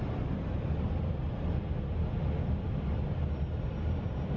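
Steady rumble of airflow and engines inside an Airbus A320 flight deck on final approach.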